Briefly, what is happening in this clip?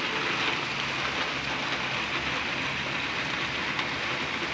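Heavy rain pouring down on pavement and trees.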